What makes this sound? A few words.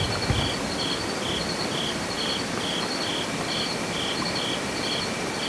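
cricket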